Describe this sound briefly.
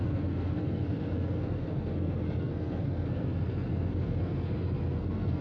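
German U-boat diesel engines running steadily: a low, even rumble with a constant hum.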